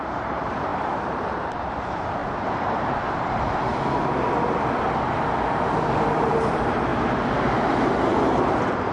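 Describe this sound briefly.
Steady road traffic of heavy lorries and cars passing on a dual carriageway.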